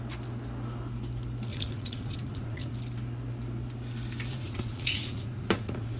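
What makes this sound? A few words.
pepper mill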